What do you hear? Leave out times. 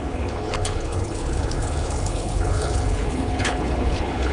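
Pellet grill running: a steady low hum with a constant whine from its fan, and a few light clicks.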